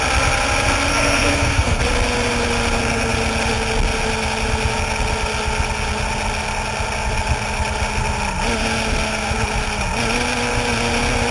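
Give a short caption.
Suzuki GSX-R sportbike's inline-four engine running at road speed. Its note dips sharply a few times and climbs back, over a steady rush of wind noise.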